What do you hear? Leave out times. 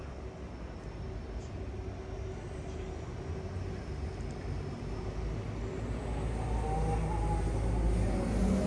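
City street traffic: a steady rumble of engines and tyres.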